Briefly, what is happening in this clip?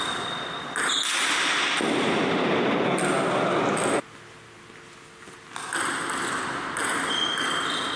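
Table tennis rally: the ball clicks off the rackets and bounces on the table in quick exchanges, in a reverberant sports hall.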